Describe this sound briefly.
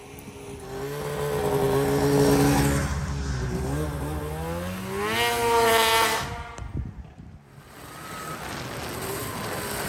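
Two-stroke snowmobile engine revving and pulling away, its pitch climbing and falling several times.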